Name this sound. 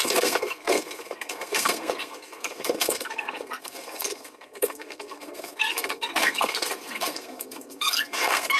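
demolition work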